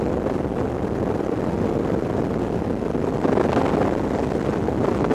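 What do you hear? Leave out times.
Freefall wind rushing loudly over a skydiver's helmet-mounted camera microphone.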